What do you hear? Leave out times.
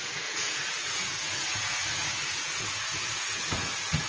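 Steady hiss from a stovetop burner heating a griddle pan.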